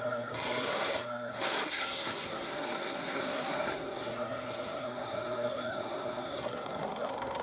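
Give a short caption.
Benchtop drill press running with a steady motor whine as a 3/16-inch drill bit cuts into a Pietta 1860 Army revolver's rammer, enlarging the pilot hole.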